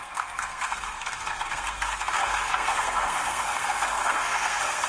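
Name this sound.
rattle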